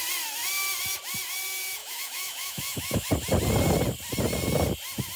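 Blade 230S V2 electric RC helicopter spooled up without main blades: its brushless-driven tail rotor and motors whine, the pitch rising and dipping again and again as the tail motor speeds up and slows. Louder rushes of air noise come about halfway through and again near the end. This is the sound of a correctly mounted tail blade, the way it should sound.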